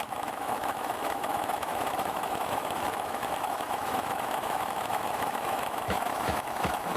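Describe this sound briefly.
Small 32 mm gauge (SM32) garden-railway train running on its track, heard close up from a wagon in the train: a steady rushing rumble of wheels and locomotive.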